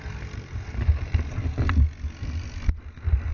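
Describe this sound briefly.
Quad bike (ATV) engine running up close, revving up and down as it drives through a shallow river, with water splashing.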